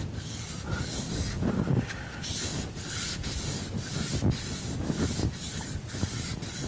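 Steel planer knife from a Makita 2040 planer being honed by hand on a wet Japanese water stone: a quick, even run of scraping, hissing strokes as the blade slides back and forth, with a few dull knocks in between.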